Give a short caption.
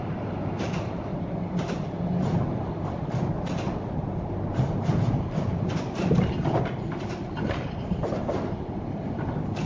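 Sawmill log carriage rolling along its steel rails under a large log.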